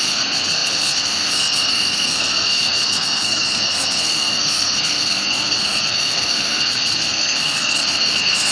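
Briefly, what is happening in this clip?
F-15C Eagle fighters' twin turbofan engines running steadily on the ground: a constant jet noise with a high whine held at two steady pitches.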